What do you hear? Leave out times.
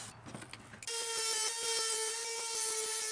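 Dremel rotary tool with a cut-off wheel running at high speed, grinding a slit into a metal light-bar mounting bracket.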